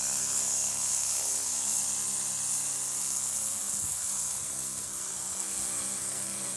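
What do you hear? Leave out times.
String trimmer running steadily at working speed, cutting grass along a lawn edge.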